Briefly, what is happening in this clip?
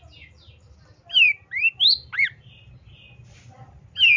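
Long-tailed shrike (cendet) singing.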